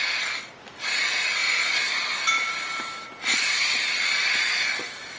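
Aerosol spray-paint can hissing in three sprays with short breaks between them: the first stops about half a second in, the second runs about two and a half seconds, the third ends about five seconds in.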